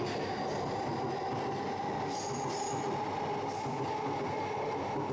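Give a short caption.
Yokosuka Line E235-series electric train pulling out, its motor whine rising slowly in pitch, with high wheel squeals.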